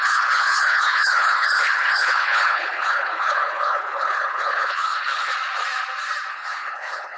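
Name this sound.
birds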